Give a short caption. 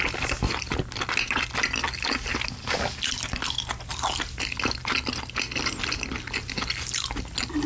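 Close-miked chewing of spicy tteokbokki rice cakes, with many small wet mouth clicks.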